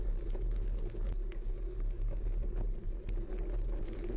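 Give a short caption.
Fat bike riding a gravel track, picked up by a camera mounted on the bike: a loud, steady rumble of tyre noise and vibration, with small rattles and clicks throughout.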